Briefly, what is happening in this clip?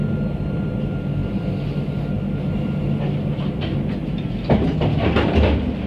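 A tram running along its track with a steady low rumble and a faint high whine.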